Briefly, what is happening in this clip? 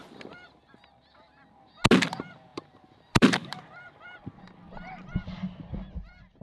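Snow geese calling in a steady run of high honks.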